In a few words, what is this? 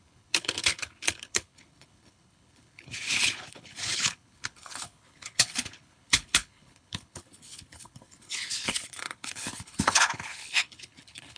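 paper booklet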